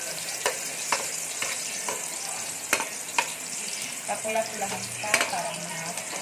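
Chopped garlic sizzling in hot oil in an aluminium wok while a spatula stirs it, clicking and scraping against the metal pan every half second to a second.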